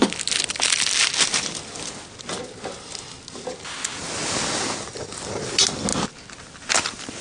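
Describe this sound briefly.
Crinkling and crunching handling sounds with sharp knocks.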